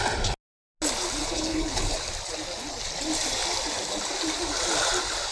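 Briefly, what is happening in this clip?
Outdoor waterfront ambience from a few short clips joined by hard cuts: wind rumbling on the microphone, water lapping and faint voices.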